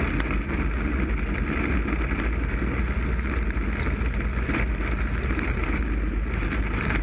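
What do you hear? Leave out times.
Snowmobile engine running steadily at speed, heard from a camera mounted on the sled, under a constant low rumble of wind and vibration on the microphone.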